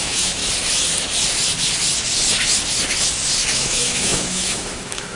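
Chalkboard duster rubbing across a chalkboard in repeated faint wiping strokes, erasing chalk writing. The strokes stop about four and a half seconds in.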